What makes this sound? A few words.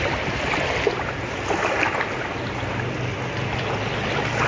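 waves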